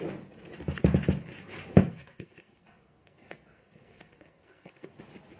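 An opened plastic whey protein tub being handled, with a few dull knocks and rustling from the torn foil seal and powder as a hand digs through for the scoop. The loudest knocks come a little after one second and at about one and a half seconds in.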